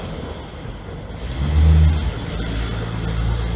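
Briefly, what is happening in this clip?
Street traffic: vehicle engines running and passing on the road below.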